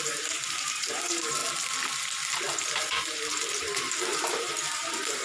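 Chopped onions and green chillies frying in hot oil in a steel kadhai: a steady sizzle with occasional sharp pops and crackles, the loudest about three seconds in.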